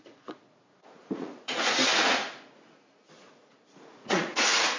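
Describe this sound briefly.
Sheet steel being handled: a steel offcut scraped and rattled as it is pulled from a stack of metal sheets and laid on the steel workbench.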